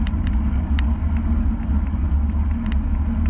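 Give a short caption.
Heavy wind buffeting on a bicycle-mounted GoPro's microphone while riding at about 40 km/h, over a steady tyre hum on the road. Scattered sharp clicks and rattles come through the whole time.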